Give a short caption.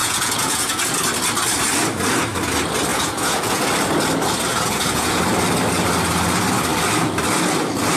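Dirt-track street stock race car's engine idling loudly and steadily as the car is driven down off its trailer.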